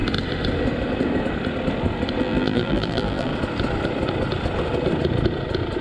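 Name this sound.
dirt bike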